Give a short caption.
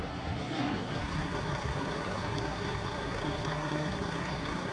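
Light helicopter flying overhead, its rotor and engine sound sweeping down and back up in pitch as it passes.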